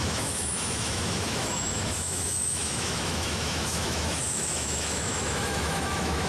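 A pair of diesel locomotives hauling a passenger train as it pulls out, passing at close range: a loud, steady engine drone with a deep hum over the rumble of the train. It grows a little louder near the end as the lead locomotive comes alongside.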